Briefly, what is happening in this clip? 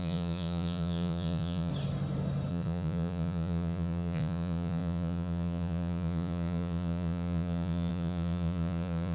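A steady low mechanical hum, like an engine running, holding level throughout.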